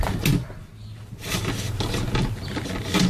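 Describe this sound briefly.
Handling noise from a hand-held camera on a tripod being swung about: a low rumble, rubbing, and a couple of sharp clicks or knocks.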